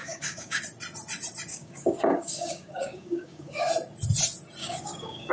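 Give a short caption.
Pencil scratching on drawing paper in quick short strokes.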